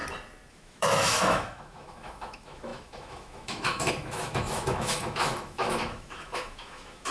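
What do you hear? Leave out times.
Steel winding bars clinking and knocking against the winding cone and shaft of a garage door torsion spring as the spring is wound up a quarter turn at a time. Irregular sharp metallic clicks.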